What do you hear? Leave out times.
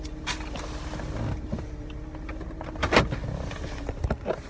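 Rustling and small clicks of things being handled inside a car, over a steady hum.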